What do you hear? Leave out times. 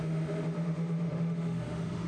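A vehicle engine running.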